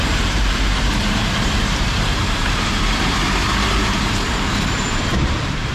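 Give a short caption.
Street traffic noise.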